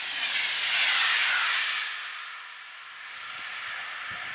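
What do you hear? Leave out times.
EIC Panorama express train passing through the station.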